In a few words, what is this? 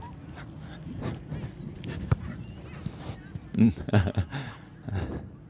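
voices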